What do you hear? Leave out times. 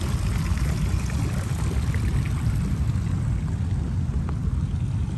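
Steady rain, an even hiss over a deep rumble.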